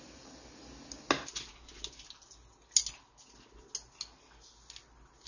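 Scattered sharp clicks and small handling taps, the loudest about two and a half seconds in, as a foil pouch of black bean sauce is squeezed out over drained ramen noodles in a wide pan.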